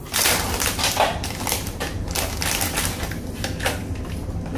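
Crisp roasted seaweed sheets crunching and crackling as they are bitten and chewed, in quick irregular crackles; the loudest come about half a second and a second in.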